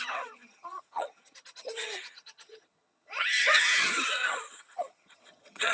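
Baby goat bleating repeatedly in high calls, the longest and loudest about three seconds in.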